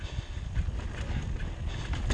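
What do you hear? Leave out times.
Mountain bike descending a rough dirt trail: wind buffeting the bike-mounted microphone over the clatter of the bike and its tyres on dirt and dry leaves, with scattered sharp knocks as it rolls over bumps.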